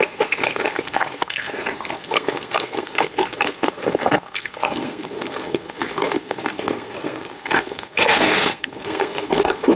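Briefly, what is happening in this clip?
Close-up biting and chewing of a crispy fried chicken drumstick coated in spicy sauce.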